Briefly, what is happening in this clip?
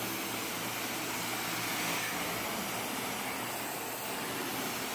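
Devpro carpet extractor's cleaning wand drawn across carpet: a steady rushing of strong vacuum suction, with a faint hum underneath.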